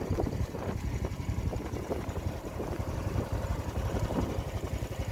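Small tour boat's motor running steadily with a low putter, mixed with wind rumbling on the microphone.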